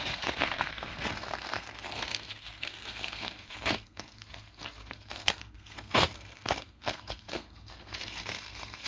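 Clear plastic film wrapping crinkling as it is torn open and pulled off a calendar by hand. Dense crinkling at first, then a handful of sharper separate crackles in the middle, then steady crinkling again near the end.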